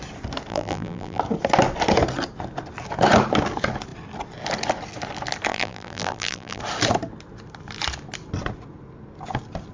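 Cardboard trading-card mega box being torn open and its foil card packs crinkling as they are pulled out: a run of irregular rustles and tears, loudest about one and a half and three seconds in, with one more short rustle near the end.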